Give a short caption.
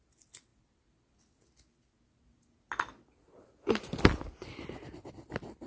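Close scratching and rubbing right at the microphone.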